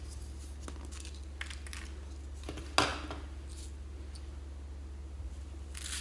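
Handling of a small plastic toy container, with a sharp plastic click about two and a half seconds in and soft crinkling as small colourful pieces are tipped into a palm. Near the end comes a brief rustle as they are sprinkled into a bowl of foam beads. A low steady hum runs underneath.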